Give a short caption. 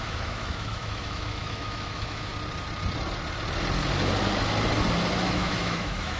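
Heavy diesel machinery engine running steadily.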